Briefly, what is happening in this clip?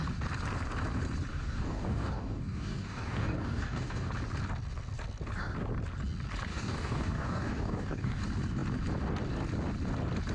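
Mountain bike descending a loose, leaf-covered dirt trail at race speed: steady wind rumble on the camera's microphone, with tyres on dirt and leaves and the bike rattling over bumps in quick, irregular knocks.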